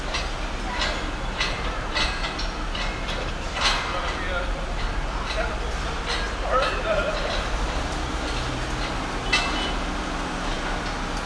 Wynyard Quarter, Auckland, New Zealand - Hammering metal
Riggers erecting scaffold for construction of Wynyard Quarter apartments.
PCM-D50 w on-board mics.